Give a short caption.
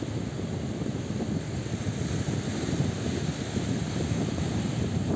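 Strong wind buffeting the microphone in a steady, gusting rumble, over surf washing up on the beach.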